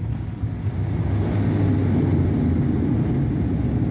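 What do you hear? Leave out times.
Cabin noise of a twin-turboprop airliner at takeoff and climb power, by the landing gear a Dash 8 Q400: a loud, steady drone of engines and propellers with a deep hum and fainter higher tones.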